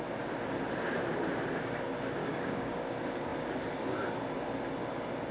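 Steady machinery noise: a continuous mechanical running hum with a few constant tones and no let-up.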